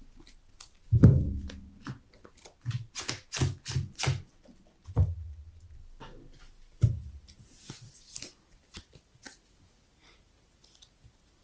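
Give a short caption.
A deck of trading cards being shuffled by hand.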